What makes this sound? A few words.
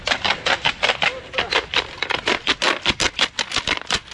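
noisemaker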